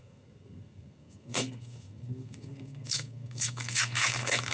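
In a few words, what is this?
coins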